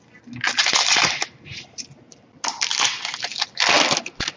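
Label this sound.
card pack wrapper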